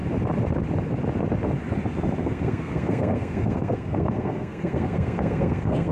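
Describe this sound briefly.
Wind buffeting the microphone on the back of a moving motorcycle, a gusty rumbling noise, with the bike and the surrounding road traffic running underneath it.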